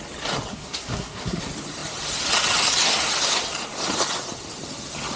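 Wind buffeting the microphone while skiing, with skis scraping across the snow in swelling rushes, the loudest a little after the midpoint.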